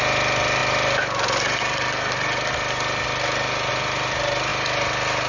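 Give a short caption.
Hydraulic log splitter running steadily as its wedge is driven through a log.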